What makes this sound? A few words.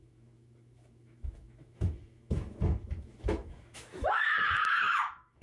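pillow hitting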